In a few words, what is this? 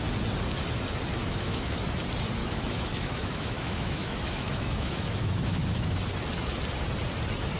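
thunderstorm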